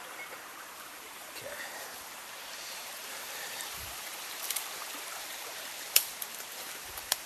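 Steady rushing of a stream, with a few faint sharp clicks about halfway through and near the end.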